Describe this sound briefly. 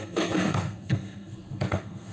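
Plastic lid of a Cecotec Mambo kitchen robot being fitted and locked onto its stainless-steel jug: a series of clicks and knocks.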